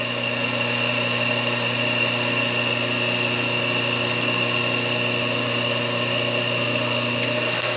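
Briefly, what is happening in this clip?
Singer 20U industrial zigzag sewing machine running continuously while stitching satin-stitch machine embroidery, with a steady motor hum.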